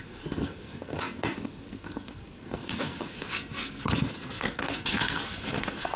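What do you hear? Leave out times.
Glossy paper pages of a programme being handled and turned: a handful of short rustles and flaps.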